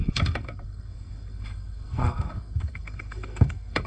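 A scatter of small, sharp clicks and knocks, irregular like typing, from fishing tackle being handled in a small boat, with one louder knock near the end.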